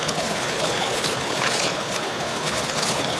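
Steady hiss of rain falling, with a few scattered sharp pops; the noise drops away abruptly near the end.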